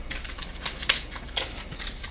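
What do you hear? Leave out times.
Hands handling trading cards and a sealed foil card pack: a run of short rustles and clicks.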